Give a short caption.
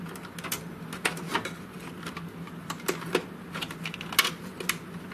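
Irregular light clicks and knocks of plastic parts in an opened Epson L3110 printer as hands work its pickup roller shaft and gears, over a steady low hum.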